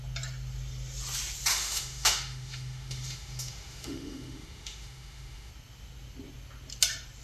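A few scattered light clicks and knocks, with a duller knock about halfway through, over a steady low hum.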